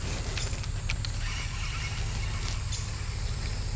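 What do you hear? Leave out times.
Spinning reel being cranked as a lure is reeled in, giving faint light clicks.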